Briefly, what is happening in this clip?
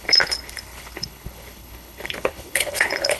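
Small plastic balls rattling and rolling around the tracks of a tiered plastic cat track toy as a cat bats at them. The sound comes in bursts of quick clicks and clatter, with short lulls between.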